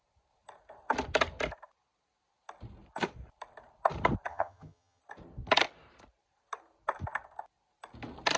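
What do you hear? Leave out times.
Skateboard deck and wheels repeatedly slapping and clattering on concrete and a ledge box during trick attempts.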